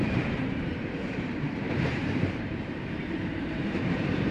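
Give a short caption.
Freight train cars rolling past: a steady rumble of steel wheels on rail with recurring clacks as the wheel trucks cross rail joints.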